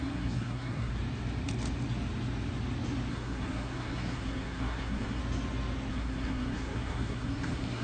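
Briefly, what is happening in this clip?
Steady low hum of grocery store background noise.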